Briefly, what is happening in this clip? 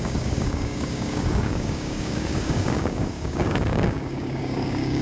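Kawasaki D-Tracker's single-cylinder four-stroke engine running on the move, its pitch climbing and falling several times as the throttle is opened and closed through the gears, with a few brief dips as the throttle is rolled off. Wind and road noise run underneath.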